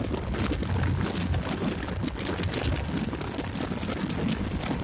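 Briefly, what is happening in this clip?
Yamaha Gladiator 125 cc single-cylinder motorcycle running steadily at road speed, heard from the rider's seat, with the engine mixed into a constant rush of wind on the microphone.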